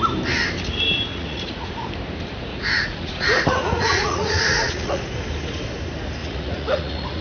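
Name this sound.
bird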